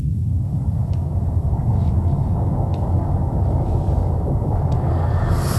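Steady low rumbling drone of a sound-design effect for a glowing magical portal, with a hissing layer that builds over the first second and a high shimmer coming in near the end.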